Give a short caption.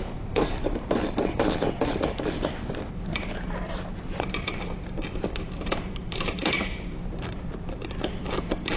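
10 mm ratcheting wrench clicking in short, irregular runs while a mounting bolt is tightened into a nylock nut, with scraping and handling noise in between.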